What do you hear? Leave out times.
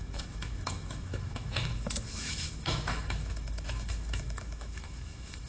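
Hands pressing and patting dough on a countertop: a run of light taps and clicks of fingers against the hard surface.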